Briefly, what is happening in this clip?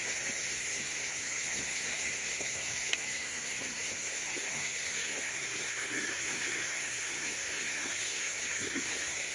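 Shallow muddy floodwater running over the ground between trees: a steady rushing hiss of moving water with no change throughout.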